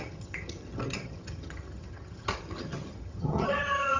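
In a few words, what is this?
cat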